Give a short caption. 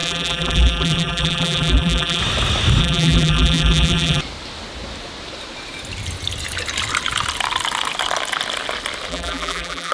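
A few scattered clicks and rustles.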